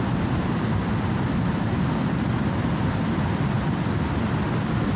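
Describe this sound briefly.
Steady rushing of a mountain stream, an even noise that does not change.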